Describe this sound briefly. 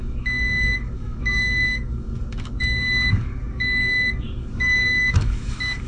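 Electrical test meter beeping.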